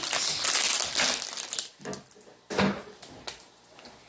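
Plastic packaging crinkling and rustling as it is handled, dense for about the first two seconds, then dying down to a couple of light taps.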